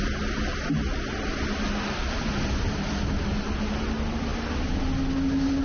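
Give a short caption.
Open-sided shuttle tram driving along a paved road, its drivetrain running with a steady hum and road noise.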